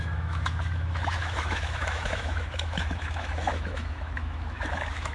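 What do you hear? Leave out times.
American Staffordshire terrier wading and splashing in shallow muddy creek water.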